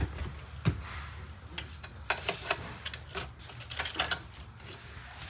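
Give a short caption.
Irregular clicks and knocks of a folding bed-lift chair being handled and swung back up from its flush-to-the-wall position.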